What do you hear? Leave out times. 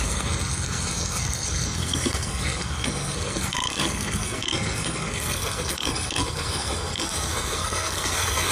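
Two stock Tamiya Grasshopper RC buggies driving on a dirt track: their small brushed 380 electric motors and gears running, with tyres on dirt and gravel.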